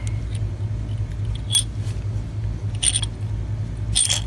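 Three sharp metallic clinks about a second apart, each with a short ring: the fuel connector tube knocking against the Cummins ISL cylinder head as it is fed by hand into its bore to the injector.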